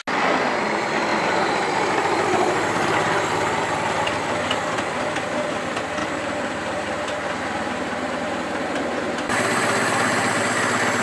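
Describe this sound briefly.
Freshly overhauled Ford Model T four-cylinder engine.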